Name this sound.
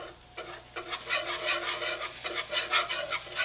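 whisk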